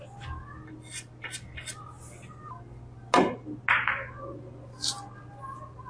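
A four-ball carom shot: the cue tip strikes the cue ball with one sharp click, then the ball clacks into the object balls twice, ringing, about half a second later.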